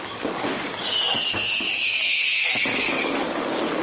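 Aerial fireworks going off: repeated shell bangs and crackling. About a second in, a high hissing whistle starts and slides slowly lower in pitch for about two seconds.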